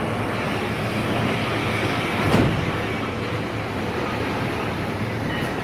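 Street traffic noise: a steady hum of vehicles passing over a level crossing, with one louder vehicle going by about two and a half seconds in.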